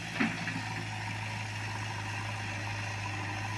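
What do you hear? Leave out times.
Diesel engines of a Mahindra tractor and a backhoe loader idling steadily.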